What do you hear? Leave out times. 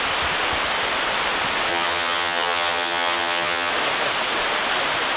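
Steady rushing water noise.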